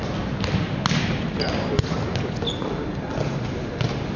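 A volleyball being hit and passed in a gym drill: a few sharp slaps of hand and forearm on the ball, the clearest about two seconds in and near the end, over a steady murmur of distant voices in the hall.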